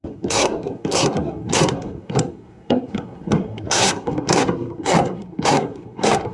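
Socket ratchet wrench clicking in repeated back-and-forth strokes, roughly two a second, running down a nut on a gas tank's fuel pump assembly flange.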